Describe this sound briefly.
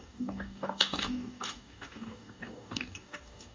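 Close-miked eating sounds: wet chewing, lip smacks and bites of curried chicken, rice and raw onion, coming as an irregular run of short clicks and crunches.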